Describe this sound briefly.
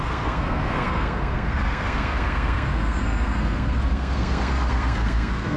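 City street traffic: car engines running and passing over a steady low rumble.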